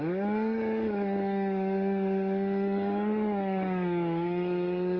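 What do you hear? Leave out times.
Stihl two-stroke chainsaw running at full throttle, cutting through a fallen log.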